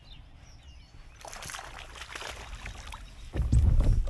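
A hooked fish thrashing and splashing at the lake's surface on the line, a run of sharp splashes starting about one and a half seconds in. The loudest part comes near the end: a heavy, deep splash.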